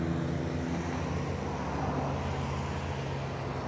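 A vehicle engine running with a steady low hum that fades slowly over the last couple of seconds.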